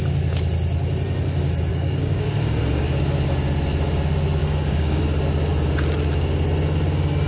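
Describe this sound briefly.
Off-road 4x4's engine running at low revs while driving, its pitch rising and falling a little with the throttle.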